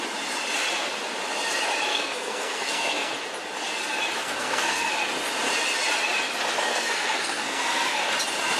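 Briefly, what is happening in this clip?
Double-stack intermodal train's well cars rolling past at close range: a steady clatter of wheels over the rail joints, with a wavering high-pitched squeal from the wheels on the rail.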